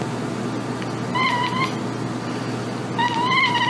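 Long-haired colorpoint cat meowing twice, a short meow and then a longer one near the end.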